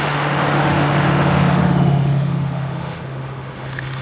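A car passing on the road, its engine and tyre noise swelling and then fading away after about two and a half seconds.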